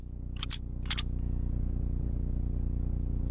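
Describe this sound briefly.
Sharp clacks and clicks in quick irregular clusters.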